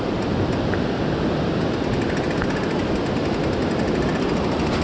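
Mountain bike rolling downhill over a rough, rocky, muddy dirt trail: a steady, fast rattle and clatter of the bike and its knobby tyres over stones and ruts.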